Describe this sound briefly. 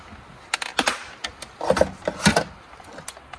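Sharp plastic clicks and snaps, with some scraping and rubbing, as the painted cover cap of a Hyundai Palisade side mirror is pried off its plastic housing by hand.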